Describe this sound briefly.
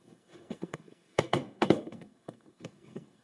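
Irregular knocks, taps and rustling of hands handling a brushless camera gimbal and its wiring.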